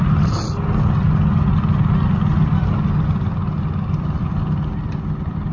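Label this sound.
engine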